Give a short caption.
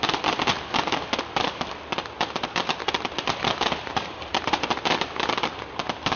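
Aerial fireworks display.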